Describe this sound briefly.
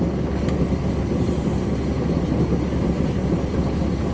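Caterpillar C13 ACERT diesel engine of a 2009 NABI 416.15 (40-SFW) transit bus running steadily, heard from the floor at the back of the bus.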